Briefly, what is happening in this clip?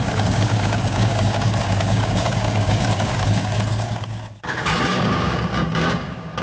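American muscle car V8 engines. First a loud, steady deep rumble.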